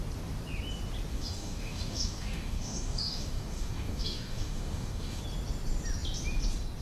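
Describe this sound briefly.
Several woodland songbirds singing in the background, a busy mix of short chirps and trills, over the steady low hiss of a trail camera's microphone.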